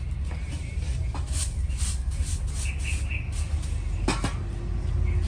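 Kitchen items being handled and rustled on an outdoor table, with a sharp clink and a short ring about four seconds in. A few short bird chirps sound over a steady low rumble.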